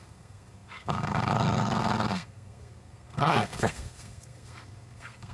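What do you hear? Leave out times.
Small maltipoo (Maltese–poodle cross) dog growling in play while tugging at a plush toy.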